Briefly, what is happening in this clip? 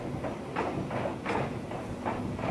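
Electric passenger train running, heard from the driver's cab. The wheels clatter in irregular clicks over the rail joints, over a steady rumble and a low steady hum.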